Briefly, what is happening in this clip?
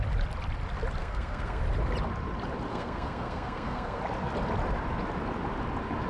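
Shallow creek water running and rippling, with a steady low rumble underneath.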